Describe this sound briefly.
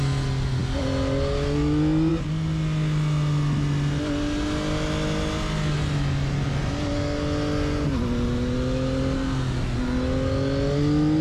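2022 Yamaha XSR900's inline three-cylinder engine on its stock exhaust, heard from the rider's helmet, rising and falling in pitch again and again as it pulls through the bends and eases off.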